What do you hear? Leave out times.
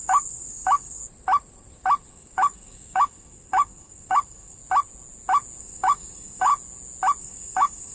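A water-bird lure call.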